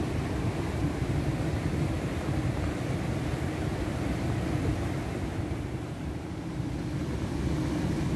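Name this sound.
river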